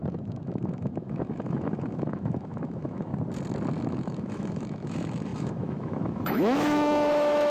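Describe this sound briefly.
Rushing wind over the microphone of a phone riding on a small RC plane in flight.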